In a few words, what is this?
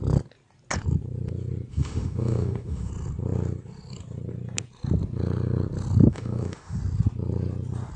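cat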